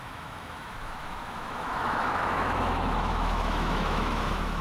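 A car driving past on the street, its tyre and road noise swelling to a peak mid-way and easing off near the end, with a low rumble underneath from about a second in.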